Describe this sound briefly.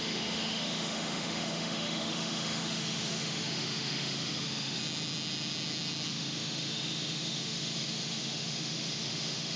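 Portable band sawmill running steadily under load, its engine working as the band blade cuts a board off a pine cant.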